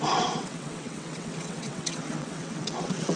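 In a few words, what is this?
breathing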